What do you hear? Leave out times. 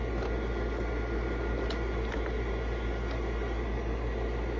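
Vivitar 3000AF slide projector running with a steady hum from its cooling fan and a few light clicks.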